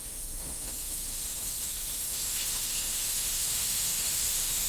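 Breaded chicken tenders deep-frying in a pan of hot oil, sizzling steadily. The sizzle grows louder over the first couple of seconds, then holds.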